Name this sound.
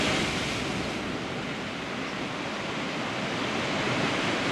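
ocean waves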